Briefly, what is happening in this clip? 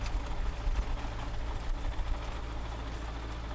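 Ultralight aircraft engine running with a steady low drone, heard from inside the cockpit as the plane rolls along a grass airstrip.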